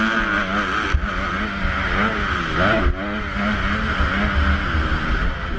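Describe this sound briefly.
Motocross bike engine revving hard up and down through the gears, heard from the rider's helmet camera with heavy wind buffeting on the microphone.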